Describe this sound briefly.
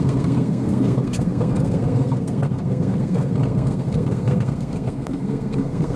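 Alpine coaster bob running fast down its tubular steel rails: a steady, loud rumble from the wheels, with many small rattling clicks.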